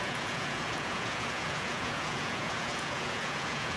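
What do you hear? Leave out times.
Heavy rain pouring steadily on tree leaves, a dense even hiss with faint fine patter.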